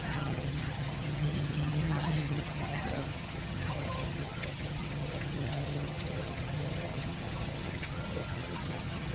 neoscenes: band medley near fountain
Prescott, AZ, USA